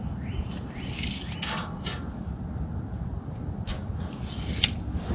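A bird calling a run of short, identical rising notes, about two a second, that stops about one and a half seconds in. A few sharp clicks come later, the loudest about four and a half seconds in, over a low steady rumble.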